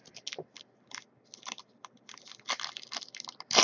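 Foil wrapper of a trading card pack being handled and torn open: scattered soft crinkles and crackles, with a louder rip near the end.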